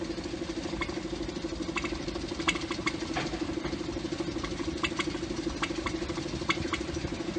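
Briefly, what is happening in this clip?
A 1950s diesel shunting locomotive's engine running steadily with a low hum and small irregular ticks.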